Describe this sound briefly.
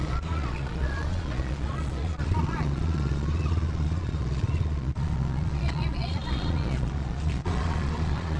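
Busy street-market ambience: people talking nearby over a steady low rumble of road traffic.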